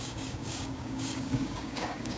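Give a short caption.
A short knock.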